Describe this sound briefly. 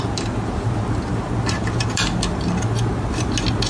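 Small plastic and die-cast parts of a 1:24 scale model car clicking and tapping as they are handled and pressed together: about a dozen sharp, scattered clicks over a quiet room hum.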